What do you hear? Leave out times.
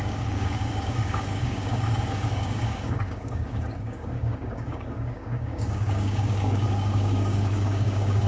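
Bosch front-loading washing machine on a 90 °C drum-cleaning wash, its drum tumbling foamy water that sloshes over a steady motor hum.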